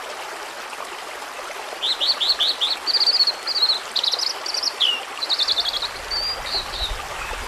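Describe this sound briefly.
Wild birds singing.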